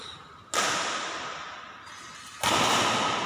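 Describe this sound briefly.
Badminton rackets hitting a shuttlecock back and forth in a rally.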